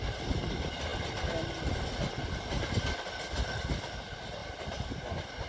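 Freight train wagons rolling away along the track: a continuous low rumble of wheels on rail with steady high-pitched ringing tones over it.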